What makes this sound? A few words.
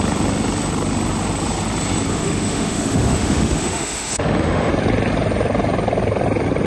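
helicopter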